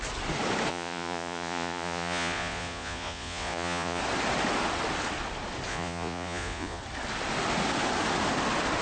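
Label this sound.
waves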